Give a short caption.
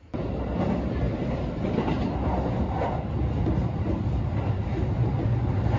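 JR 211 series electric train running, heard from inside the passenger car: a steady low hum with the clack of wheels over rail joints.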